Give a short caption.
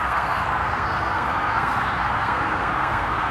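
Steady background hiss with a few faint, short bird chirps.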